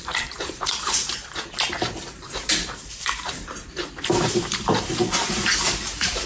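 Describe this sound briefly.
Close-up chewing and mouth clicks of a person eating rice and boiled egg by hand.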